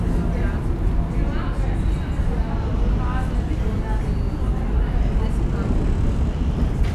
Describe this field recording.
cafe at Tivolski ribnik (Tivoli pond), ambience and city sounds, horns of trains, which can be heard all over town. (Sony PCM D50, DPA4060)